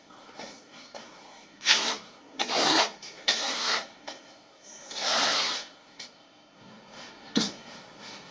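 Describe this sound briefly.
Trowel scraping and spreading tile adhesive on a wall in an irregular series of short scraping strokes, with scoops from a plastic bucket.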